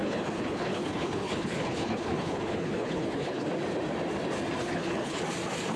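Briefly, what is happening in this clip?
Freight train cars (tank cars and covered hoppers) rolling past close by: a steady, loud rumble and clatter of steel wheels on the rails.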